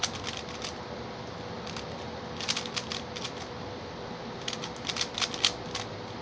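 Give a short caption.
Stickerless Xin Lexin 3x3 speed cube being turned fast in a timed solve.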